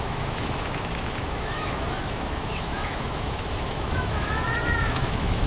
安瀾國小, Jinsha Township - Next to playground
Next to playground, Wind, Student
Zoom H2n MS +XY